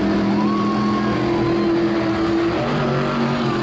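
Son-Uva Digger monster truck's engine running steadily as the truck drives across the arena dirt, over a steady crowd haze.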